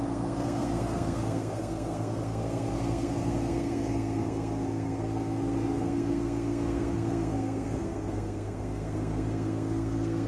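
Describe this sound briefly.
Wheat thresher running steadily, driven off the PTO of a Massey Ferguson 385 tractor: a loud, continuous mix of the tractor's diesel engine under load and the thresher's whirring drum and blower.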